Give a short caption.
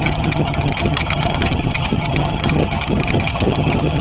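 Dog sled gliding over snow: a steady scraping hiss from the runners with dense, rapid clicking and rattling from the sled frame.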